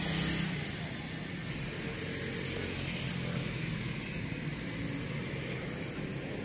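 Steady outdoor background noise: a low rumble under a high hiss, with no distinct events.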